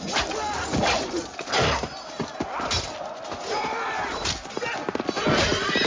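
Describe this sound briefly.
Film battle soundtrack: horses whinnying and men shouting and screaming.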